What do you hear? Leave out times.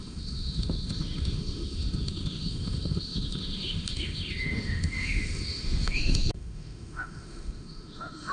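Wood fire of split logs crackling and popping in a steel fire pit, with birds calling in the background.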